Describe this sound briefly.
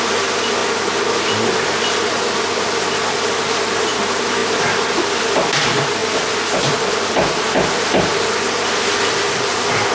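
Honeybee colony buzzing steadily in an opened wall cavity as its hive is taken apart. A few sharp knocks break through the hum.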